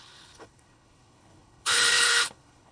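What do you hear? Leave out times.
Cordless drill-driver run in three short bursts, its motor whining at a steady pitch, driving small 4-40 machine screws into hex standoffs in a 3D-printed plastic part.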